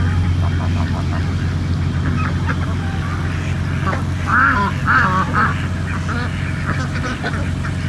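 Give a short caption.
Ducks quacking.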